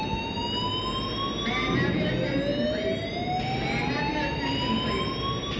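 Building fire alarm sounding its evacuation signal: slowly rising whoop tones that start over every few seconds, over a steady high tone.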